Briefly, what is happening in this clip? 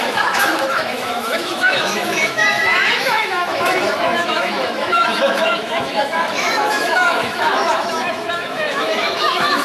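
Spectators' overlapping chatter and calls, adults' and children's voices mixed, with no single clear speaker.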